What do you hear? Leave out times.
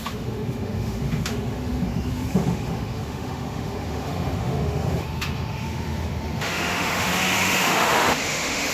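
Suburban electric train running on the rails, heard from inside the carriage: a low rumble with a few sharp clicks and a faint steady whine.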